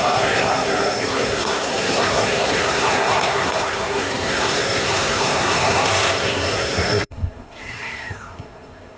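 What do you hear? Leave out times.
Vacuum cleaner running steadily on its lowest setting.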